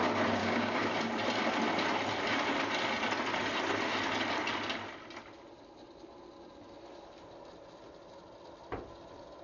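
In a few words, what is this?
coal chute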